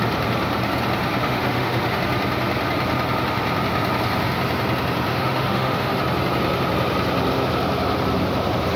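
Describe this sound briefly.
Fiat 480 tractor's three-cylinder diesel engine running steadily under load, driving a thresher through its PTO shaft, with the thresher's drum and fan running alongside. A thin steady whine sits on top of the dense machine noise.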